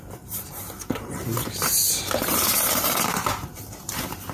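Cardboard box of buckwheat groats being torn open along its perforated strip: a stretch of ripping and crackling with a few sharp clicks, loudest about two and a half seconds in.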